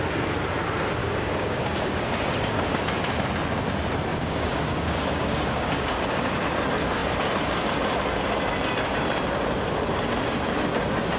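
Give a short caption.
CN freight train passing close by. Four diesel-electric locomotives (GE C44-9W, C40-8, C40-8M and EMD SD75I) run past with a steady low engine drone and a whine that drops slightly in pitch.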